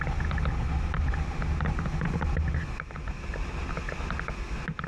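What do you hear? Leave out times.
Small dive boat under way, its engine running with a steady low rumble and scattered knocks.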